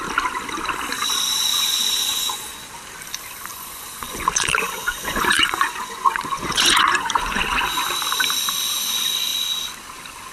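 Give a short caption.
Scuba diver breathing through a regulator, heard underwater.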